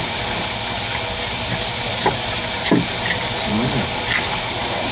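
Fillet knife cutting a coho salmon on a cutting table, with a few sharp knocks of the knife and fish against the board, the loudest about three seconds in and just before the end, over a steady hiss.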